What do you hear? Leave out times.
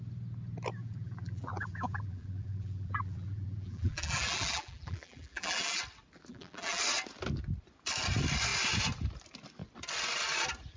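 Hens clucking softly now and then over a steady low hum.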